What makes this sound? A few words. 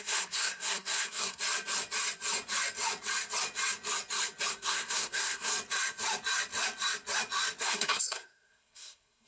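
hacksaw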